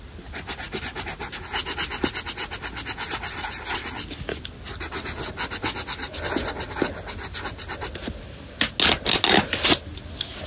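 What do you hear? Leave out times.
Coloured pencil scratching on coloring-book paper in quick back-and-forth shading strokes, faint and even.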